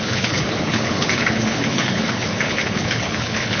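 Takoyaki sizzling in oil in a takoyaki pan on a gas burner: a steady crackle of many small pops.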